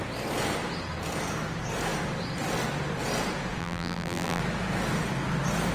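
Steady outdoor town background noise with a low hum, like distant road traffic, with faint soft brushing sounds recurring every half second or so.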